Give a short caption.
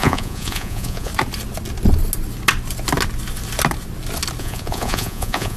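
Dried gym chalk heart (plain BSN chalk set with water) being crushed by hand, crumbling with many irregular sharp cracks and crisp crunches.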